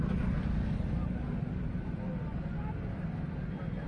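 Steady low rumble of outdoor noise, loudest in the first second, with faint voices of a gathered crowd in the background.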